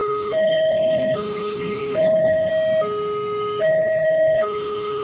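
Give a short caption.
A passenger train running past on the track.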